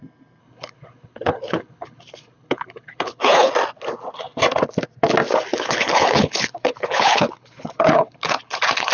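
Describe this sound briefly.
A sealed trading-card box being unwrapped and opened by hand.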